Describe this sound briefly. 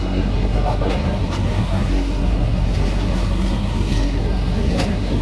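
An engine running steadily at idle, an even low hum, with people talking over it.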